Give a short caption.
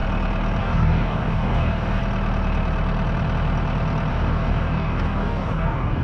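A 1983 Fendt Farmer 309 LS tractor's 4.2-litre four-cylinder diesel engine idling steadily, with a faint whine that drifts slightly in pitch above the engine note.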